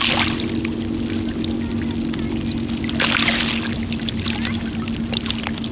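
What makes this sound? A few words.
waves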